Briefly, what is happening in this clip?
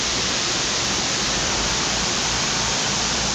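Water spraying in an automatic tunnel car wash, a loud steady rushing noise with the wash brushes working.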